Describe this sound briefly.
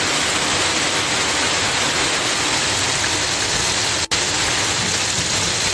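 Heavy rain pouring down on a road, a loud, even hiss.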